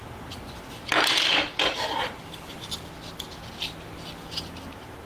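Handling noise of a small 3D-printed plastic test piece turned in the fingers: a short rubbing rush about a second in, a sharp click just after it, then a few faint light clicks.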